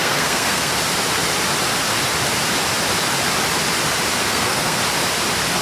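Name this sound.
waterfall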